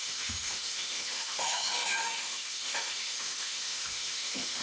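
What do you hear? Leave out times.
Whole green chillies deep-frying in hot oil in a kadhai: a steady, dense sizzle.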